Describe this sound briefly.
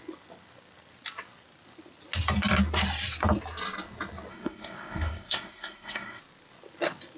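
Close-up chewing and wet mouth sounds of a person eating stew with rice: a dense, irregular run of small clicks.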